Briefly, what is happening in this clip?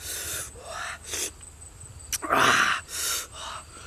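A man's breathy gasps, hisses and wordless exclamations at very sour, chili-hot food, in short bursts.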